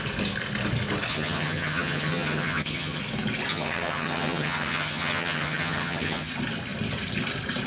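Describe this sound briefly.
Bath tap turned on and running steadily, filling a freestanding bathtub with water.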